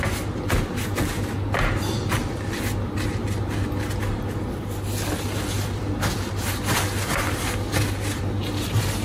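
Paper towels rustling and crinkling as hands press and pat them down over strawberries to dry them, with scattered soft taps and thuds. A steady low hum runs underneath.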